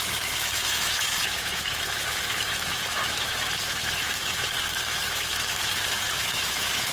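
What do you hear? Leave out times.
Egg curry gravy simmering and sizzling in a kadai over a wood fire.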